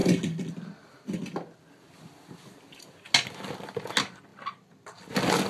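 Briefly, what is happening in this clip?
Scattered clicks and light clatter of small hard objects being handled and set down.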